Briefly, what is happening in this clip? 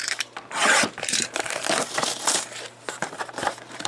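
Plastic shrink wrap and foil trading-card packs crinkling, rustling and scraping as wrapped boxes and packs are handled and slid across a table, in irregular bursts.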